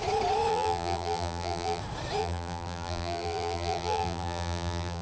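Traxxas UDR RC truck's brushless electric drivetrain whining as it is driven over bumpy grass, its pitch wavering quickly up and down. The whine drops away briefly about halfway through and then comes back, over a low wind rumble.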